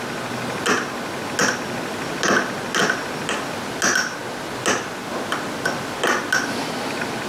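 About a dozen sharp, irregular clicks as a small knife blade works the ends of fine speaker wires to strip their insulation. A soft rustle of handling comes near the end.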